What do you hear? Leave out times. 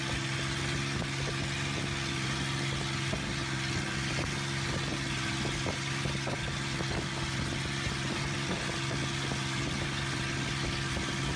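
Long-tail boat's engine running steadily at cruising speed, an even drone that holds one pitch, with occasional short knocks.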